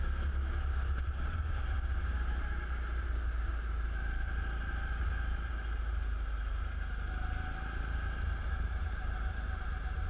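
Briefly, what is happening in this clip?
Go-kart engine running at racing speed, heard from the kart itself, with a heavy low rumble underneath.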